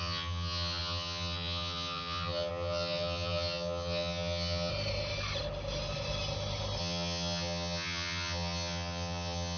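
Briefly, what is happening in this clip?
Electric motors and plastic gearboxes of Huina RC excavators whining steadily as they work. The pitch of the whine shifts as different arm and bucket functions run.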